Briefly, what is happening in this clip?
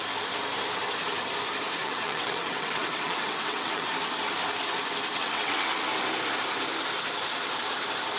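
Chaff cutter running steadily while green fodder is fed in and chopped by its blades: a loud, even mechanical noise that does not let up.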